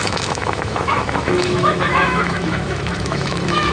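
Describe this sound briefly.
Pot of soup at a rolling boil.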